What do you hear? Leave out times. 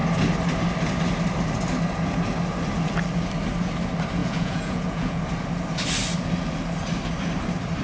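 Diesel freight locomotives running light at low speed.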